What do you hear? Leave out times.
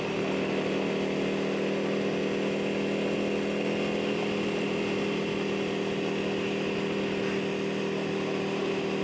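Harley-Davidson Milwaukee-Eight V-twin of a Road King Special with Vance & Hines slip-on mufflers, running under way on a ride. The engine note rises and falls several times as the throttle and gears change, holds steady for a long stretch.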